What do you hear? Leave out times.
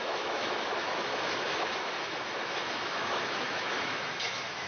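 Amtrak passenger cars rolling past close by, a loud rumble of wheels clacking over the rail joints.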